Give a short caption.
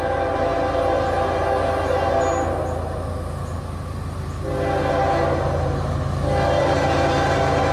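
Diesel locomotive horn on an approaching train.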